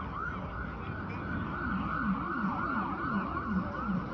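Emergency vehicle siren in fast yelp mode, its pitch sweeping rapidly up and down about three times a second. A second, lower sweeping tone joins about two seconds in.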